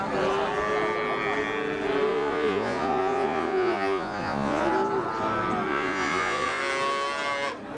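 Cattle mooing: a string of long, drawn-out calls, one after another with hardly a break.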